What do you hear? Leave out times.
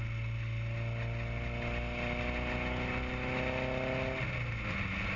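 Honda CRX's JDM B16A four-cylinder engine heard close to its custom sidepipe exhaust (4-1 header, test pipe, resonator, SLP Loud Mouth muffler) while driving.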